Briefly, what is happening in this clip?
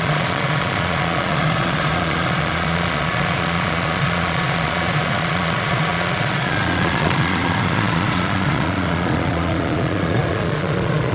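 Caterpillar D5M bulldozer's diesel engine running steadily.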